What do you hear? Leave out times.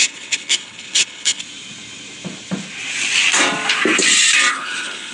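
A homemade Rube Goldberg machine built from toys running.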